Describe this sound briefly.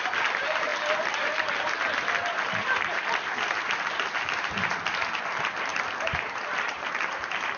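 Audience applauding.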